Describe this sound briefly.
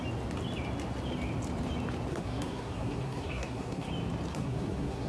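Steady rain falling outdoors with scattered drips, and a bird chirping faintly now and then.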